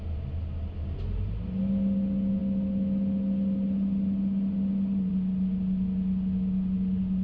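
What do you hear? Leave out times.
Hidromek 220 excavator's diesel engine running, heard from inside the cab.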